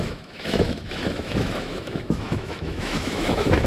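Cardboard boxes being handled and shifted in a metal dumpster: irregular rustling and scraping of cardboard with light knocks.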